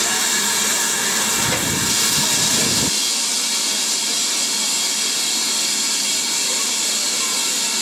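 Standing BR Standard Class 4 4-6-0 steam locomotive hissing steadily as steam escapes beside its wheels, with a low rumble underneath that cuts off suddenly about three seconds in.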